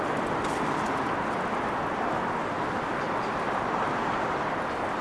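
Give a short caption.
Airbus A320-family twin-jet airliner's engines running with a steady, even roar as it taxis on the runway.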